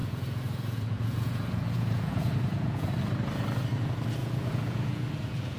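Pressure washer running steadily: a low motor drone under the hiss of the high-pressure water jet.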